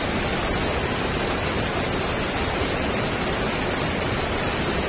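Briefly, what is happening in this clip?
Heavy rain falling steadily: an even, unbroken hiss with a bright high edge.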